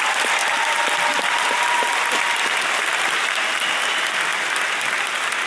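A large audience applauding, a dense patter of many hands clapping that slowly dies down toward the end.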